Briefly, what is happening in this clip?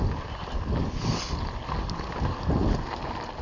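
Mountain bike riding fast down a rough, rocky dirt singletrack: tyres crunching over stones and leaves and the bike clattering over bumps, under a constant rush of wind on the camera microphone.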